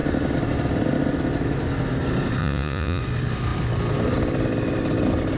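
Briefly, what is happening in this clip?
Honda CR125 two-stroke dirt bike engine running on the road, its pitch rising and falling as it revs and shifts gears.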